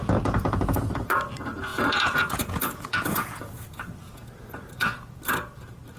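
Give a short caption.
Small steel parts clicking and clinking as a caged roller bearing and its sleeve are handled and fitted into a Harley-Davidson WLA star hub.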